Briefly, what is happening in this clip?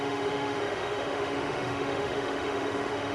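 Class 158 diesel multiple unit standing at a platform with its underfloor diesel engines idling steadily.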